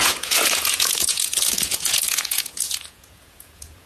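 Small clear plastic bags of square resin diamond-painting drills crinkling as they are picked from a pile and handled: rapid, irregular crackling for about three seconds that then stops.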